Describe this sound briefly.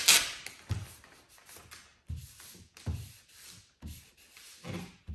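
Hands rubbing and smoothing a wet vinyl hood decal against the car's bonnet, fingers pushing water out from under the film in short, irregular strokes.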